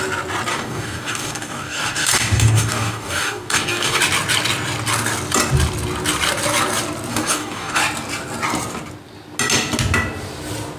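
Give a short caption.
Wire whisk stirring white sauce in a non-stick pan: continual light scraping and clicking against the pan, with a few louder knocks. The sauce is milk added to a flour-and-ghee roux, stirred steadily so the flour does not form lumps.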